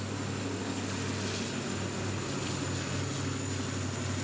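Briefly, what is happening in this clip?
KTM diesel locomotive hauling a freight train, its engine running with a steady low drone.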